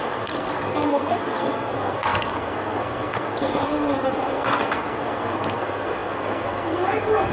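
Plastic wrapper and a small chocolate box being handled, with two sharp clicks, one a little after one and a half seconds in and another about four and a half seconds in.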